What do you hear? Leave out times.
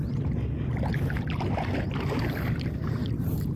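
Shallow seawater sloshing and splashing around someone wading, under a steady low rumble.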